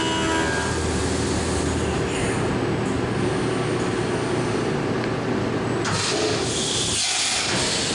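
CNC vertical milling machine running under flood coolant while machining an aluminum part. A steady cutting whine stops about half a second in, leaving an even spray-and-machine noise, with sudden loud bursts about five and a half seconds in and again near the end.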